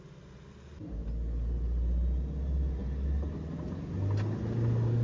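Mahindra Thar 4x4's engine revving hard under load as it crawls out of a spot where it was stuck on its belly over rough ground. The low engine drone gets much louder about a second in, steps up in pitch about four and a half seconds in, and cuts off sharply just before the end.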